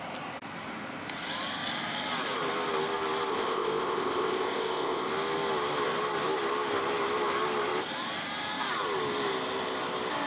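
Dremel rotary tool with a cloth polishing wheel switched on about a second in and running steadily, buffing the metal medallion on an antique Singer 27 sewing machine head with polishing compound. It has a constant high whine, and its pitch sags briefly and recovers about eight seconds in as the wheel is pressed against the part.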